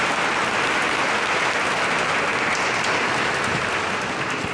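A crowd of guests applauding, the clapping slowly dying away toward the end.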